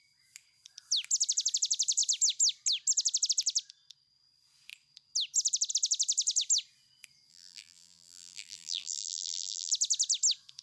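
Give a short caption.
Cigun (brown prinia) singing its long rolling trill ('ngebren').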